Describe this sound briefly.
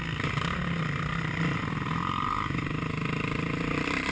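Enduro motorcycle engine running and revving as the bike rides over a dirt trail, heard from a helmet-mounted camera with wind noise and rattling knocks.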